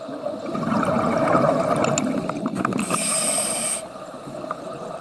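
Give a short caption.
A scuba diver breathing through a regulator underwater.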